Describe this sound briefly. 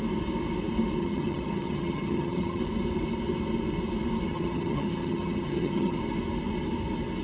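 Steady roaring rumble of a running forge, unchanging in level throughout.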